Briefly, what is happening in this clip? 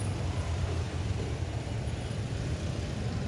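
Steady low road rumble of a motorcycle ride through city traffic.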